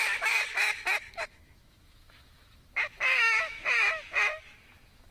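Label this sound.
duck call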